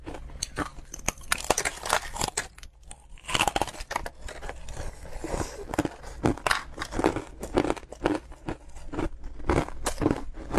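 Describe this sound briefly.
Frost-covered ice slabs being bitten and chewed: a dense, steady run of sharp crunches and crackles.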